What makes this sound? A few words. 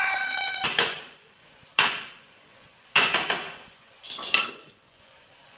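mallet and chisel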